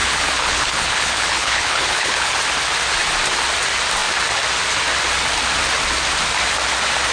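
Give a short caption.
Steady hiss of heavy wet snowfall landing on the road, roofs and trees, sounding like rain.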